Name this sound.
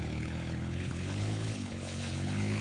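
ATV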